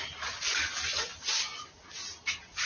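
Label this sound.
shadowboxing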